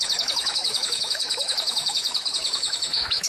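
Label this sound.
songbird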